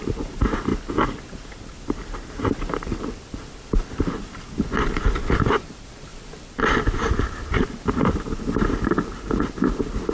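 Irregular knocks, crackles and short splashy bursts from a sit-on-top kayak being paddled through choppy water, with louder bursts about four and a half and six and a half seconds in.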